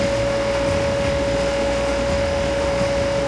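A steady machine hum with one constant high-pitched tone running through it, unchanging throughout.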